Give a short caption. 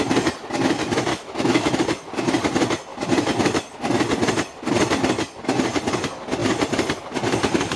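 Express train hauled by an electric locomotive passing close by at about 80 km/h.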